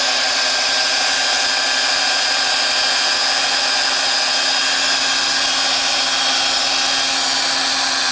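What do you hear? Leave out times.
Walita Jubileu electric stand mixer: a few clicks.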